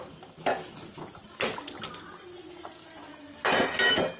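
Wheat-flour biscuits frying in hot oil in an aluminium kadai, a low steady sizzle under sharp clinks of a metal utensil against the pan, with two louder metal clatters near the end.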